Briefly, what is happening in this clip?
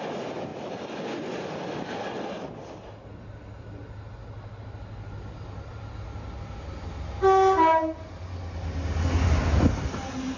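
Freight train sounds.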